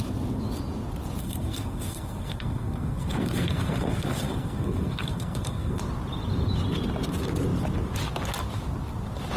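Cord being pulled tight and knotted around wooden posts: quiet rustling with scattered sharp clicks and creaks, busiest about three and a half to four and a half seconds in.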